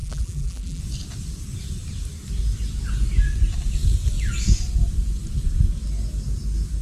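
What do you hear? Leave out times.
Birds calling.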